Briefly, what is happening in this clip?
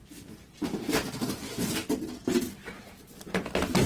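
Handling noise at a table: several sharp clicks and knocks with irregular rustling.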